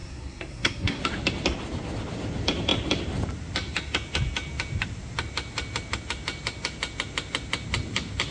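Quick, light metal-on-metal tapping on a harrow's hydraulic cylinder being dismantled for repair. The taps are irregular at first, then from about halfway settle into a steady run of about five a second.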